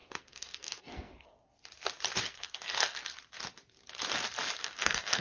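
Clear plastic wrapper crinkling in bursts as a strip of diamond-painting drill bags is handled and opened, with a short pause about one and a half seconds in.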